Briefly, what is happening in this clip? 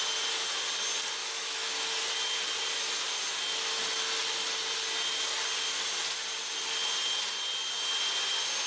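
Hoover WindTunnel upright vacuum cleaner switched on.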